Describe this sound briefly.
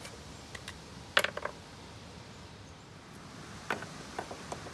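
Scattered light clicks and taps of the new gimbal bearing and its metal case being handled and seated by hand in the gimbal housing bore of a Volvo Penta SX sterndrive.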